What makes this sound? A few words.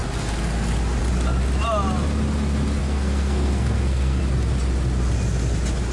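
vehicle interior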